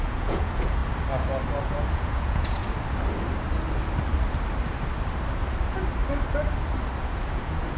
Quai du Commerce, France - Lyon Vaise Stade boucaud
Lyon Vaise, stade Boucaud, nuit tombée, rumeur de la ville et quelques footballeur - Zoom H6, micros internes.